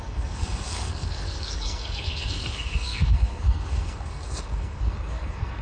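Outdoor ambience with wind rumbling on the microphone. A bird sings a short run of quick high notes ending in a falling note, about two seconds in.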